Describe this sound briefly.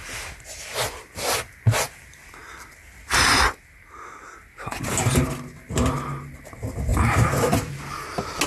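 Hands rummaging through old books and junk: scattered rustles, knocks and handling noises.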